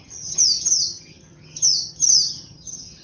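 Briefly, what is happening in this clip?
Female white-eye (pleci) calling busily.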